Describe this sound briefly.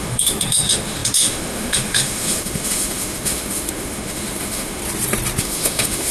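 Hands kneading stiff dough in a plastic bowl, broken by sharp clinks and taps.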